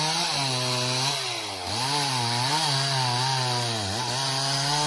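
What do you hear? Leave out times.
Stihl two-stroke chainsaw cutting through a thick tree limb, its engine pitch wavering as the chain loads in the wood.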